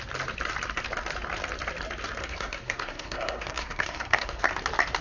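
Audience applause: a dense patter of many hands clapping, with a few voices mixed in and some louder single claps standing out near the end.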